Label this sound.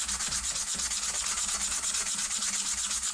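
sandpaper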